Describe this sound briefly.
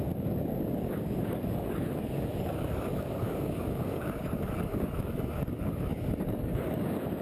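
Loud, steady wind rushing over the microphone at downhill longboarding speed, mixed with the roll of longboard wheels on asphalt.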